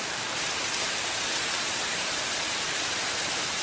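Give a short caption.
Heavy rain from a severe thunderstorm falling steadily, an even hiss with no break.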